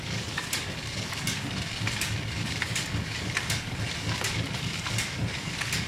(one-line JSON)
{"title": "enscherange, rackesmillen, gear drive - enscherange, rackesmillen, gear drive 02", "date": "2011-09-23 21:46:00", "description": "On the first floor of the mill. The sound of the gear drive and the silent sound of milled flour recorded inside the mechanic.\nEnscherange, Rackesmillen, Zahnradgetriebe\nIm ersten Stockwerk der Mühle. Die Klänge des Zahnradgetriebes und das leise Rieseln von gemahlenem Mehl aufgenommen innerhalb der Mechanik\nAu premier étage du moulin. Le bruit de l’engrenage et le léger bruit de la farine moulue, enregistrés à l’intérieur du mécanisme.", "latitude": "50.00", "longitude": "5.99", "altitude": "312", "timezone": "Europe/Luxembourg"}